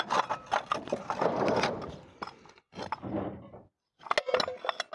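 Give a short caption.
Old crockery (small bowls and plates) clinking and knocking together as it is handled, with longer spells of scraping and rustling in debris as the dishes are dug out.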